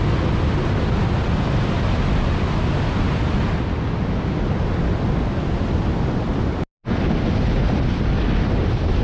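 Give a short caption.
Steady, loud rush of a large waterfall and its cascading creek, an even wash of water noise with no pauses.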